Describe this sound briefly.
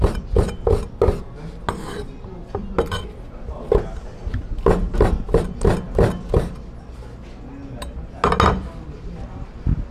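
Kitchen knife chopping boiled pork intestines and soondae on a wooden cutting board.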